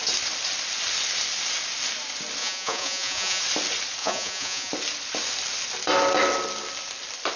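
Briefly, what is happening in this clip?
Egg sizzling in hot oil in a nonstick wok, loudest just after it goes in.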